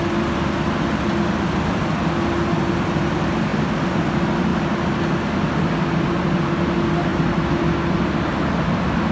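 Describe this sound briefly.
Steady drone of a running rubber insulation pipe extrusion and vulcanization line: motors and fans running, with a steady hum that swells and fades slightly.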